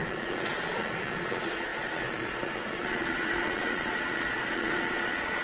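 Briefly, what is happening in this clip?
Nama J2 slow juicer's motor running with a steady hum and high whine as it presses pineapple and ginger.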